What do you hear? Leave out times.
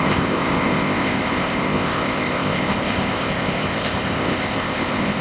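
Steady rumble of a streetcar running along its track, heard from inside the car.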